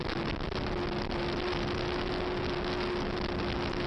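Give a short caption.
Onboard sound of a Yamaha FZR400's inline-four engine running hard at a steady high pitch under racing load, with a constant rush of wind over the microphone.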